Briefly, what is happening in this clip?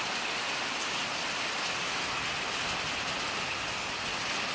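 Heavy storm rain pouring steadily onto a metal carport roof and streaming off its edge, a dense even hiss with no let-up; this is the leading edge of the storm, before the hail arrives.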